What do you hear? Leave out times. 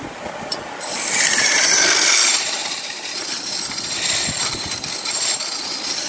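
A hand-held turning chisel cuts into a large red-wood baluster spinning on a wood lathe. It makes a scraping, rasping cut that comes in repeated louder bursts each time the tool bites and throws shavings.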